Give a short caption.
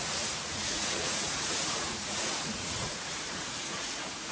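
High-pressure car-wash wand spraying water onto a car's body panels: a steady hiss that swells early on and eases later as the jet moves across the car.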